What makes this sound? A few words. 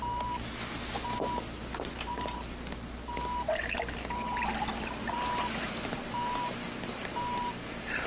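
heart monitor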